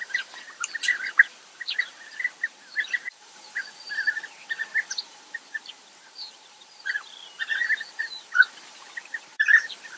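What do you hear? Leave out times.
European bee-eaters calling.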